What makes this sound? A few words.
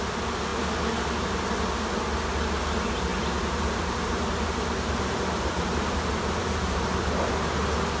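honeybees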